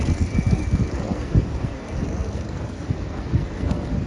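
Outdoor street ambience with an uneven low rumble and no clear single event.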